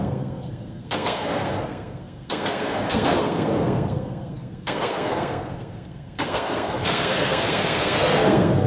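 Gunfire ringing off the concrete walls of an indoor range: several sharp shots a second or two apart, each echoing away. About three-quarters of the way through comes an unbroken stretch of very rapid fire about a second and a half long, a long burst from an MG42 machine gun, which fires about 1,200 rounds a minute.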